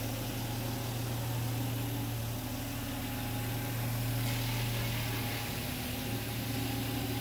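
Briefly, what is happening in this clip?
Propane forklift's engine running steadily as it drives across a concrete floor.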